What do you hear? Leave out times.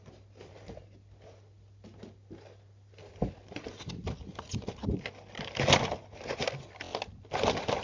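Small plastic Lego pieces and crinkly packaging being handled and rummaged through.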